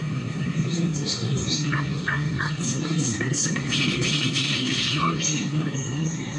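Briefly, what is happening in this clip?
Nightingales singing and answering one another.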